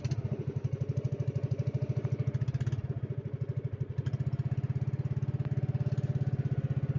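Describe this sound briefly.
Outrigger boat's engine running steadily under way, a loud, fast, even chugging.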